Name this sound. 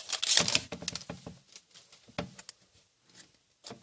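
card wrapper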